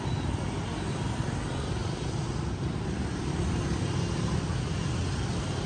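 Busy city street traffic: a steady, loud wash of engine and road noise with a deep rumble, no single vehicle standing out.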